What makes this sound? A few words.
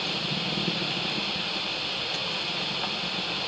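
ambience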